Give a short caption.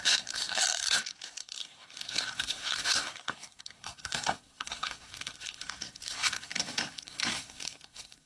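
Plastic blister packaging and a plastic bag holding a fretwire set being crinkled and pulled apart by hand, in irregular crackles.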